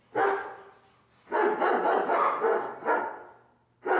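Dog barking: a single bark, then a quick run of several barks, then more barks near the end.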